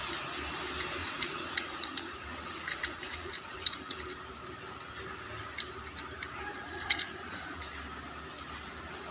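Scattered small clicks and taps of fingers working the plastic SIM card slots of an opened feature phone, a few a second at most and irregular, over a steady low background hum.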